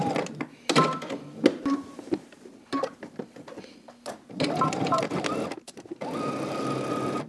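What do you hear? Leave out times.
Electric domestic sewing machine stitching a seam in several short runs, its motor whine rising as each run starts, with brief stops and sharp clicks between the runs.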